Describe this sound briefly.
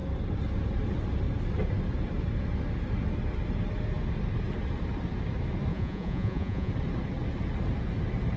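Steady running noise heard inside a moving train, wheels rolling on the rails.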